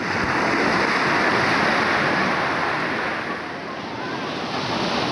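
Small waves breaking and washing up a pebble beach: a steady rushing surf that swells over the first few seconds, eases about two-thirds through and builds again. Faint voices of bathers are heard underneath.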